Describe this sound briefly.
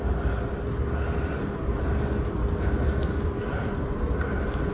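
Honeybees humming steadily around an open hive and a bee-covered frame of comb, over a low rumble.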